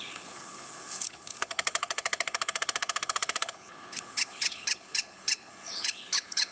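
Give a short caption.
Pileated woodpecker calling.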